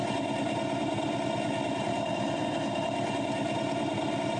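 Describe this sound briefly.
A miniature 7½-inch-gauge train's locomotive running steadily with a fast, even pulse, heard from aboard the moving train. It starts abruptly, without fading in.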